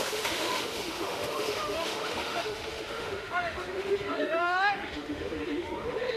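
Outdoor race-course sound of a cross-country skier skating on snow: a steady hiss of skis and poles. A voice calls out briefly about halfway through.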